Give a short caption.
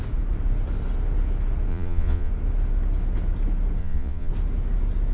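Double-decker bus heard from on board.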